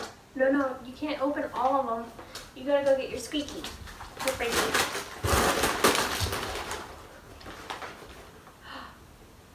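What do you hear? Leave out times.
Wrapping paper crinkling and tearing in several bursts as a dog pulls at a present, with short voice sounds in between.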